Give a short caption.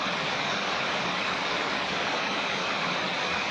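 Rain falling steadily: an even, unbroken hiss of water with no separate drops or breaks standing out.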